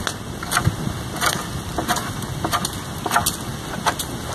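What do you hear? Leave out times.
Knife shaving bark and wood from a green spruce pole.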